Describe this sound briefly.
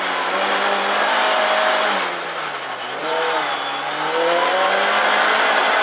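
Ford Fiesta R2 rally car's 1.6-litre four-cylinder engine, heard from inside the cabin over tyre and road noise.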